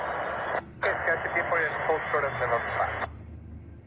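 Air-traffic-control radio from an airband scanner: a short burst of static hiss, then a tinny, narrow-band voice transmission that cuts off sharply about three seconds in. A low steady rumble remains underneath.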